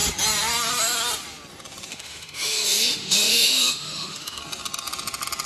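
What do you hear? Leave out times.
Small two-stroke engines of gas-powered 1/5-scale RC cars revving up and down, with rising glides as they accelerate.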